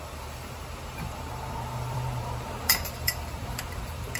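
A sharp knock at the very start, then a metal spoon clinking lightly against a small ceramic ramekin a few times in the second half while stirring olive oil in it.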